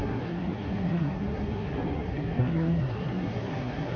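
Heritage railway carriage running along the track behind steam locomotive 3526, heard from inside the carriage: a steady, loud rumble and rattle of wheels on rails and the carriage body.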